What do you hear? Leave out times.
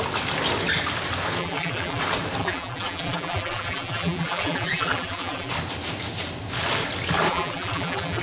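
Afang leaves being washed by hand in a bowl of water.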